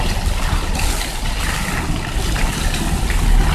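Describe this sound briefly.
Floor-fountain water jets spraying up and splashing back onto wet paving stones: a steady rush and patter of water.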